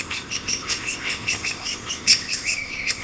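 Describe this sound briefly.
Great spotted woodpecker nestlings begging at the nest as an adult feeds them.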